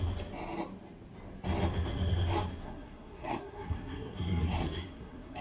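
Fabric scissors cutting through cloth laid on a wooden table, the blades closing in short rasping snips about once a second, six times in all.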